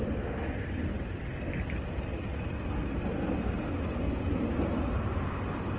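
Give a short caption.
Steady road and engine noise from inside a moving car, a low rumble throughout.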